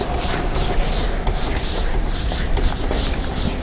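Whiteboard eraser rubbing across a whiteboard in quick, repeated back-and-forth strokes, wiping off marker writing.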